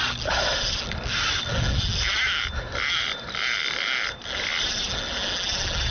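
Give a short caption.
Spinning reel ratcheting and whirring in uneven stretches while a hooked striped bass is being played on the line.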